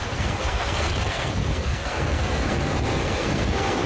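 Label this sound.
ocean waves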